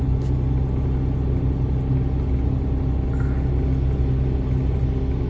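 A car running, heard from inside its cabin as a steady low rumble.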